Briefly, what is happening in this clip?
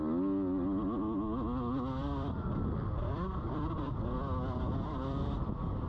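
Honda CR125 two-stroke motocross bike engine running hard on the track.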